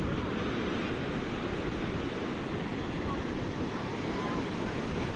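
Ocean surf breaking on a sandy beach, a steady rush of waves, with wind buffeting the microphone.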